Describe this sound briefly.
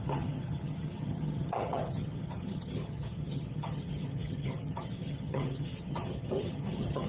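Wooden spatula stirring and scraping a dry chicken masala around a coated frying pan, with irregular scrapes and light taps over a steady sizzle as the mixture fries.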